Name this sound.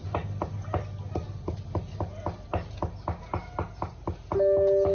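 knife chopping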